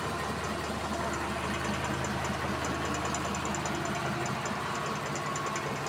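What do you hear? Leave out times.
A 150 kW biogas generator's engine running steadily under a load of about 65–70 kVA, a low, even engine note that does not change.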